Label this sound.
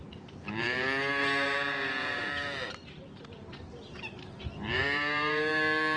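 calf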